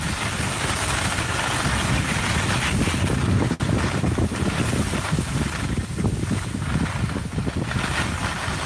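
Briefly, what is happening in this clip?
Wind rushing over the microphone of a camera carried by a skier going downhill, mixed with skis hissing and scraping over packed snow.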